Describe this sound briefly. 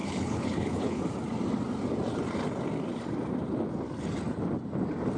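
Twin FPA diesel locomotives running with a heavy, steady rumble as the train moves.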